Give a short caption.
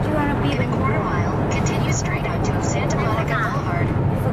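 Steady low rumble of road and engine noise inside a moving car's cabin, with talking over it.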